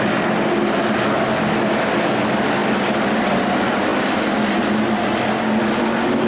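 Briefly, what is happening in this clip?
Several hobby stock race cars' V8 engines running hard on a dirt oval, a continuous loud engine note whose pitch drifts up and down as the cars lift and accelerate around the track.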